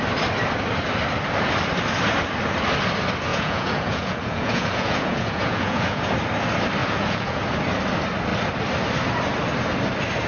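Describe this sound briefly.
Double-stack intermodal freight train's well cars rolling past: a steady rush of wheel and rail noise with scattered clicks of wheels over the rail joints.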